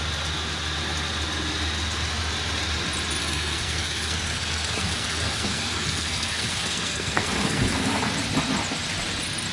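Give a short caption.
Model diesel locomotive pulling a string of empty hopper cars along the track, running steadily with a constant low hum and a high whine.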